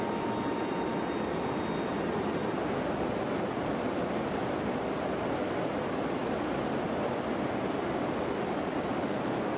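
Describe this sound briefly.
Steady roar of a Coast Guard C-130's four turboprop engines and rushing air, heard in the cargo hold with the rear ramp open in flight.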